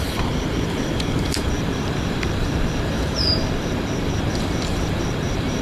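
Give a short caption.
Outdoor ambience.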